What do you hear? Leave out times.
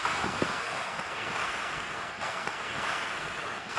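A faint steady background.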